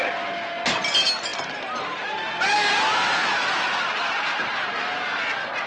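A sharp crash with a shattering, tinkling spray, like glass breaking, about a second in. From a little before halfway, a crowd laughs and shouts.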